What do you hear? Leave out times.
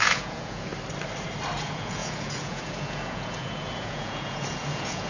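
Bangles on the wrist jingling lightly.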